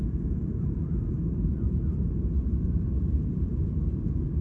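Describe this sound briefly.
Boeing 737 MAX 8's CFM LEAP-1B engines at takeoff power, heard inside the cabin over the wing: a loud, steady, deep rumble mixed with runway noise as the jet accelerates on its takeoff roll.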